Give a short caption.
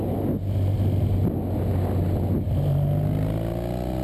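1966 Triumph TR6R Trophy's 650cc vertical-twin engine running under way, mostly at a steady pitch.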